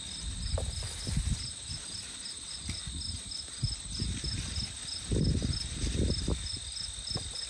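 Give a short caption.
Crickets and other insects chirping steadily, one in a fast, even pulse.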